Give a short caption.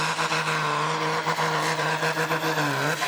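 A tractor-pulling tractor's diesel engine at full throttle, dragging the weight sled down the track.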